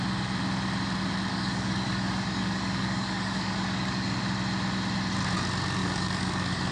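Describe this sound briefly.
Diesel tractor engines, a John Deere and a Massey Ferguson, running steadily under load as they pull a laden sugarcane trolley stuck in wet mud.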